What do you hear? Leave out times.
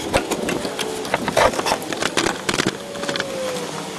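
Scattered light clicks and taps of hands handling the sheet-metal burner housing of a propane camper fridge.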